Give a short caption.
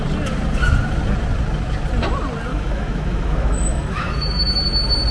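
Street traffic with a steady low engine rumble, and passers-by talking indistinctly close by. A few brief thin high squeals sound now and then.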